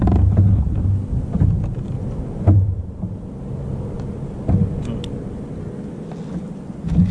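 Wind buffeting the camera microphone, giving a loud, uneven low rumble, with a few sharp knocks, the loudest about two and a half seconds in.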